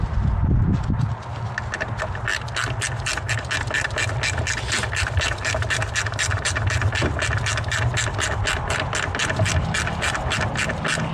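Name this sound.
ratchet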